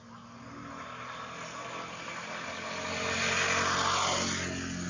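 A motor vehicle passing by. Its engine noise grows louder to a peak about four seconds in, then fades as it drops slightly in pitch.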